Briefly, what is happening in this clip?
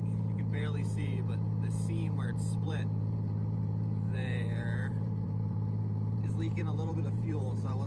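An engine running steadily at an even, low drone, with indistinct voices talking in the background.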